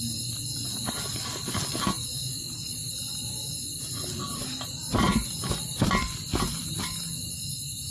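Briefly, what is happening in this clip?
Crickets chirping steadily.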